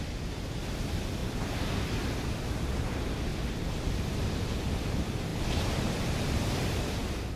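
Heavy waves breaking on a shore: a continuous rush of surf that swells louder about one and a half seconds in and again around five and a half seconds in.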